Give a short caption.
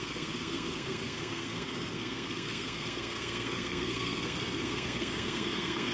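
Turbine helicopter running up for takeoff: steady engine whine and rotor beat, slowly rising in pitch and growing louder.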